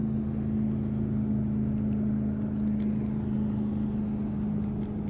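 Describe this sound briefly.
Boat motor running with a steady hum.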